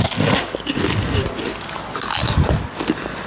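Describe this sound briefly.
Crispy snack chips bitten and chewed right next to a clip-on microphone: a series of crackling crunches.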